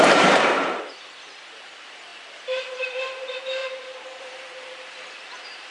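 Railway coaches rolling past close by, a loud rush of wheels on rail that cuts off after about a second and a half. Then a distant steam locomotive whistle sounds one long steady note for about three seconds.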